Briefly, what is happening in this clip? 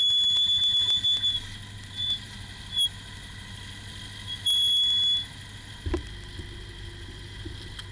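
Formula Ford race car rolling slowly with its engine running low.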